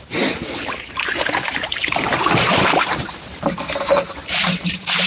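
Water splashing and streaming as a landing net scoops fish through the water. Near the end come a few sharper splashes as the net is emptied into a water-filled plastic barrel.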